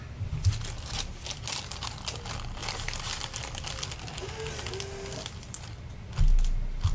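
Clear plastic bag of trading cards crinkling as it is handled and the cards are slid out, a run of faint crackles and rustles. Near the end a louder low, dull rumble comes in.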